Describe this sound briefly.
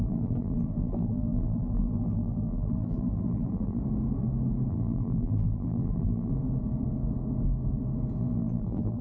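Cabin noise of a Dacia Duster being driven: a steady low engine and road rumble, with a thin steady whine running through it and a few faint ticks.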